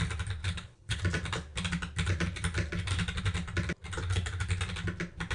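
Fast typing on a computer keyboard: a quick run of keystrokes, broken by short pauses about half a second in and about three and a half seconds in.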